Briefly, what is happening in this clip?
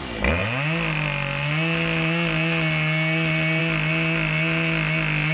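Dolmar PS-7910 two-stroke chainsaw on a 28-inch Sugihara bar cutting through a log round under load. It holds a steady high engine note while the revs dip and recover several times.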